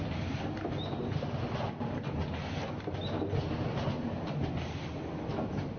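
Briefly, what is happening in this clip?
Pneumatic rigid-box splicing machine running in continuous cycle.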